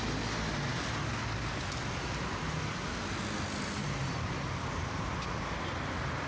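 Steady road-traffic noise, a continuous hum and rush of passing cars. About six seconds in it breaks off abruptly and gives way to a quieter background with a few short clicks.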